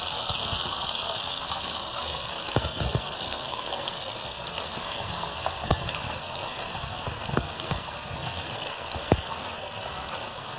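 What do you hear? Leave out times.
Creek water flowing steadily with an even rushing babble, with a few faint knocks scattered through it.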